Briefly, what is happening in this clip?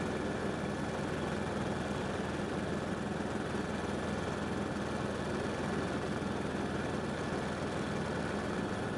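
Helicopter in cruising flight heard inside the cabin.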